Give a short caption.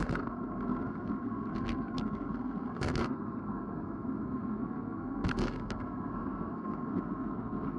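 Steady riding noise of a bicycle on a paved path, heard from a camera on the bike or rider.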